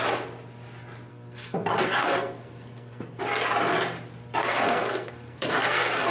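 Trowel scraping and stirring a wet, sloppy sand-and-cement mortar in a plastic tub, in about five separate strokes.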